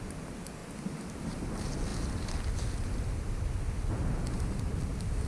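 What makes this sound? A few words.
wind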